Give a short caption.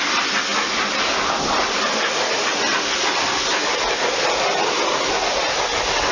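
Pressure washer jet spraying water against the underside of a car bonnet, a steady hiss of spray as the cleaning product is rinsed off.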